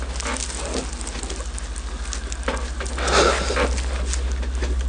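A man's shaky, heavy breathing in short ragged gasps, the strongest a little over three seconds in, over a steady low drone.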